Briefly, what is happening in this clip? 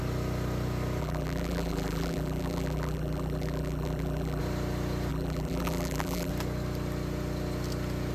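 Wolfe Ridge 28-ton high-output hydraulic log splitter's gas engine running steadily.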